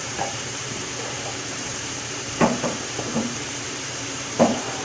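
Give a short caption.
Tomato sauce with bell peppers and onions sizzling steadily in a cast-iron skillet.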